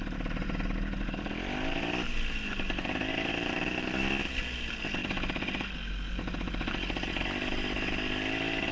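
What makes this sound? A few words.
dirt bike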